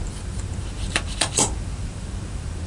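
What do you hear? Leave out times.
Sparse clicks and light taps of small plastic makeup containers and caps being handled and set down, over near silence.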